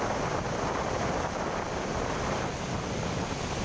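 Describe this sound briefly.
Steady rushing of a large waterfall in flood, its heavy volume of muddy water pouring into a plunge pool, mixed with wind buffeting the microphone.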